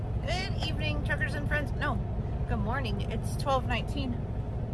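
A woman speaking inside a semi truck's cab over the steady low rumble of its idling diesel engine, a Kenworth T680.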